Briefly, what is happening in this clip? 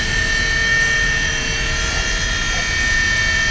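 WLtoys V911 micro RC helicopter hovering: the steady high whine of its small electric motors and rotors, the pitch wavering slightly as the throttle shifts, over a low rumble of light wind.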